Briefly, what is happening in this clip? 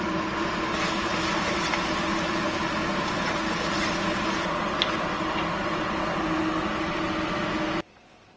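Steady whirring hum of a kitchen exhaust fan over the stove while a wok of garlic cooks.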